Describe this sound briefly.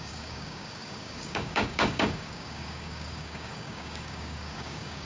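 Hammer driving nails in roof repair.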